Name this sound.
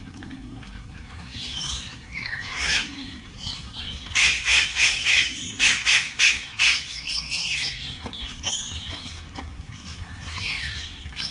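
birds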